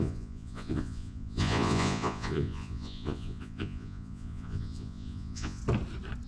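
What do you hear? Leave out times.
Steel cam followers and small engine parts clinking and tapping as they are handled and fitted into a Detroit Diesel 2-53 cylinder head, in irregular light knocks.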